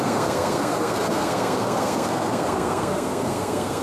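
Steady outdoor wind and sea ambience: an even rush with no distinct events.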